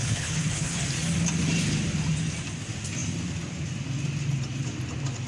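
A steady low mechanical hum, with a few faint light clicks from a screw and metal parts being handled as a gas-stove burner is fitted back in place.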